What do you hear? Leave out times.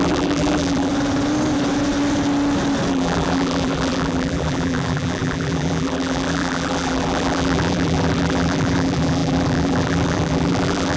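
Armattan 258 carbon-fibre quadcopter's electric motors and propellers in flight, a loud steady buzz whose pitch wavers up and down with the throttle, heard up close through the camera mounted on the quad.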